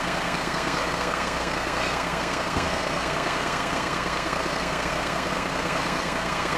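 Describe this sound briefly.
MAN fire engine's diesel engine idling steadily while the appliance stands waiting to turn out.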